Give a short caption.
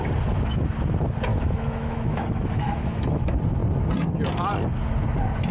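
Semi truck's diesel engine idling steadily.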